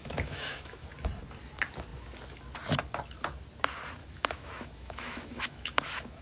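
Close-up crunching of a crisp hazelnut wafer chocolate being chewed, with irregular sharp crackles.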